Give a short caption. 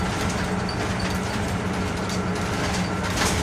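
Solaris Urbino 12 IV city bus heard from inside while driving: a steady engine drone and road noise, with faint ticks and rattles from the cabin.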